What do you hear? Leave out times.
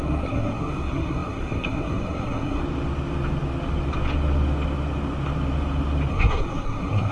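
Cat 308 CR mini excavator's diesel engine running steadily, heard from inside the cab.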